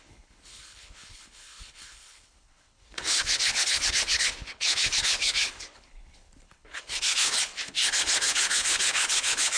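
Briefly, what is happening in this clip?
Body filler on a car panel being sanded by hand with a sanding block: quick, steady back-and-forth strokes of sandpaper.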